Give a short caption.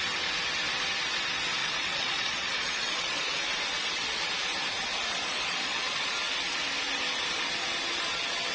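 Homemade band sawmill running steadily, its motor and band blade making a continuous noise.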